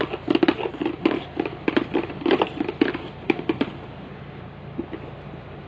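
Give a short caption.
Hand scrubbing and tapping on a plastic toy ride-on car.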